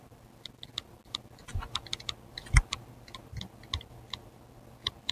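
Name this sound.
stylus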